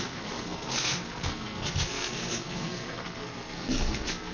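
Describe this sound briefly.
Steady rushing of water flowing into an 800-gallon aquaponics fish tank.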